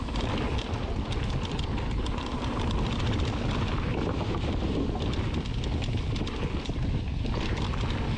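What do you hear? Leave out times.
Wind buffeting the microphone of a camera on a moving mountain bike, with the tyres rolling over a gravel and dirt trail, a steady rushing noise throughout.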